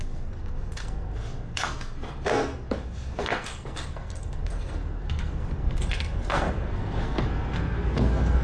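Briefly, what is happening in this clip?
Papers and small objects being handled at a counter: irregular sharp clicks and knocks.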